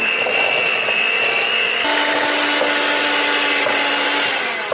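Electric hand mixer running steadily, its beaters creaming butter on its own in a ceramic bowl. About two seconds in, the motor's whine changes pitch, a few knocks against the bowl follow, and the mixer stops near the end.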